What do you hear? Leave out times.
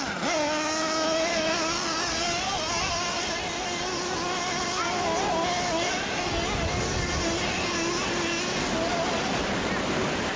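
Nitro RC buggy's small two-stroke glow engine revving up and down as it is driven, its pitch rising and falling over and over.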